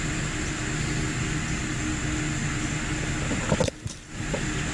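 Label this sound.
football kick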